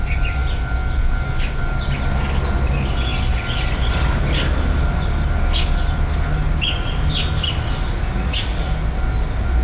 Zuanxiang Rd., 頭城鎮城北里 - Next to the railway
Next to the railway, Birdsong, Very hot weather, Traveling by train